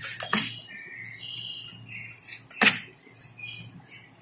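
A metal spoon scraping and clinking against a stainless steel bowl while mashing and mixing a soft, crumbly cheese-and-spice mixture; one sharp clink just before three seconds in is the loudest.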